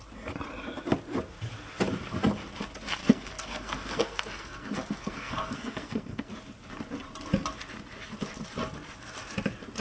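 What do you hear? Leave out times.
Irregular clicks, knocks and rubbing as a rubber exhaust hanger isolator is pushed and worked onto a steel hanger rod by hand.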